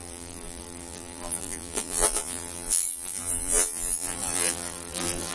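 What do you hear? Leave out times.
Body-worn camera rubbing and knocking against a deputy's uniform and gear as he walks to a patrol SUV and climbs into the driver's seat, with keys jangling.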